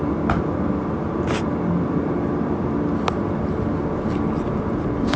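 Steady indoor room hum with a few faint clicks, and a quick run of several clicks near the end.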